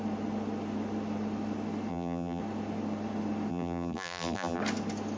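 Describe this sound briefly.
Realsword Type 97 airsoft electric rifle firing.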